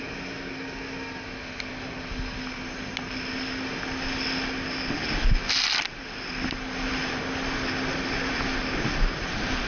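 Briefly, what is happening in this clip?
Jet ski engine running under way, its pitch rising and falling with the throttle and dropping off a few times before settling into a steady run, over rushing water and wind. A few sharp knocks cut through.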